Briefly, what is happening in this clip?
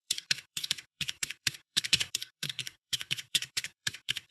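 Computer keyboard typing: a fast, continuous run of key clicks with only brief pauses now and then.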